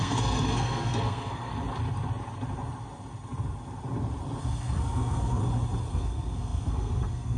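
Wind buffeting the microphone: a loud, irregular low rumble that starts abruptly.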